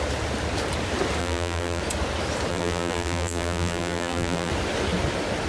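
Steady hissing outdoor background noise, with three sharp clicks spread through the middle.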